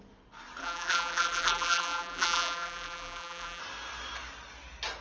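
Hand rubbing and scrubbing on the steel chassis rail of a lorry, cleaning the surface so that marking-out tape will stick. Quick uneven strokes are loudest in the first half, then give way to a steadier, quieter rubbing.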